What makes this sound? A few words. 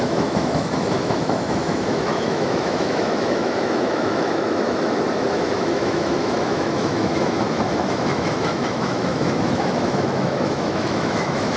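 freight train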